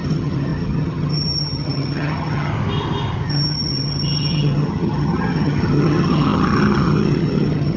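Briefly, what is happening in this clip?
Street traffic.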